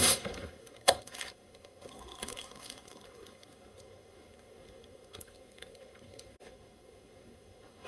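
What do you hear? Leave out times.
Breakfast being cooked.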